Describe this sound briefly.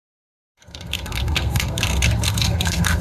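Aerosol spray paint cans being shaken, the mixing balls inside rattling in quick, irregular clicks over a low rumble.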